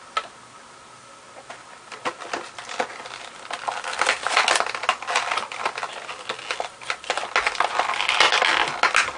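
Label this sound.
plastic packaging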